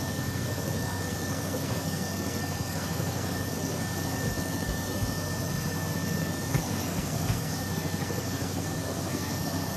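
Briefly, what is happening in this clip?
Helicopter engine and rotor noise inside the cabin: a steady drone with a thin, steady high whine over it.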